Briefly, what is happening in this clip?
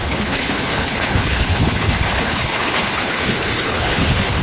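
Water splashing steadily from small fountain jets and a spout pouring into a fish pond.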